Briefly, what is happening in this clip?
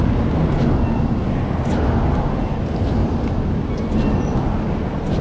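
Steady rumbling wind noise on a head-mounted action camera's microphone while walking outdoors.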